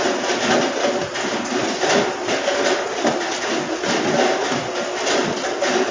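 Close mouth sounds of eating by hand: chewing and smacking on rice and deep-fried pork intestine chicharon, with many short crunchy clicks at an uneven pace.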